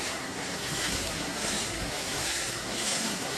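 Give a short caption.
Fast-flowing floodwater rushing steadily across a flooded street, with wind buffeting the microphone.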